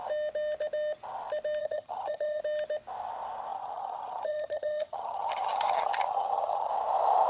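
Morse code keyed on a homebrew 2-watt QRP transceiver: its sidetone beeps in dots and dashes for about three seconds and again briefly near five seconds, with the receiver muted between the elements. Between the bursts and after them, narrow-filtered band hiss from the receiver comes up, with a few static crackles near the end.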